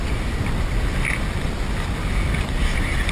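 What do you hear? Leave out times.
Water lapping against a kayak hull, faint over a low steady rumble.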